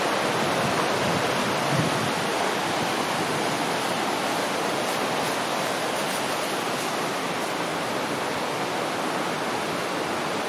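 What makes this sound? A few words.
stream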